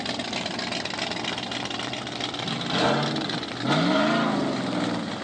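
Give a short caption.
Lifted Toyota mud-bog pickup's engine idling steadily.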